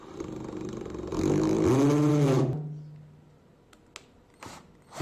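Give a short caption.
Cordless drill motor running as a twist bit bores through a plastic junction box.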